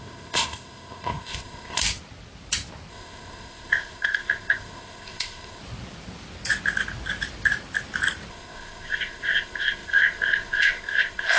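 Small Phillips screwdriver driving screws into an SSD's metal mounting bracket: a few faint handling clicks, then runs of quick, slightly squeaky ticks as the screws turn, with the sharpest click near the end.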